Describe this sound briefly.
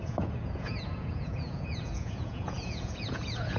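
Birds chirping throughout.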